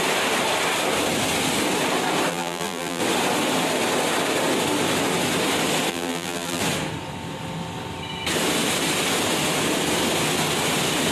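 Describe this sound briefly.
High-pressure washer jet spraying water onto a foam-covered motorcycle.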